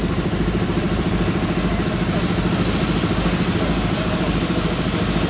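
Motor engine running steadily with a fast, even low throb.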